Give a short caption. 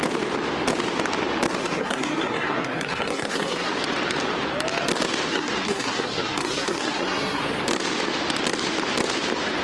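Fireworks display: a dense, continuous barrage of bangs and crackling from bursting shells.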